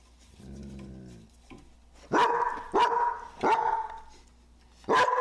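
A dog gives a short low growl about half a second in, then barks four times, the barks loud and sharp.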